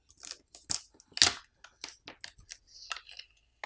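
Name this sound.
adhesive film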